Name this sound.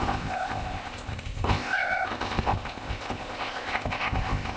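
bike brakes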